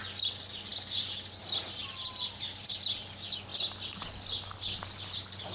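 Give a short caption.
A male lion growling at close range.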